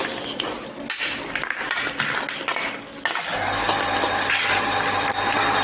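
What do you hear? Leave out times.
Metal spoon clinking and scraping against a plate while scooping rice, along with eating noises.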